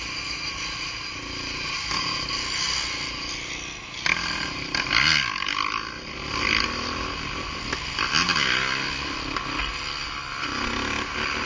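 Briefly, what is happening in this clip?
Several sport quad ATV engines running together, revving up and down in repeated rising and falling sweeps as the riders hold wheelies.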